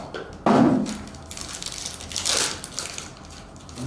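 Foil wrapper of a Contenders Optic football card pack crinkling and crackling as it is handled and torn open by hand. Sharp crackles come at the start and again within the first second, with another stretch of crinkling past the middle.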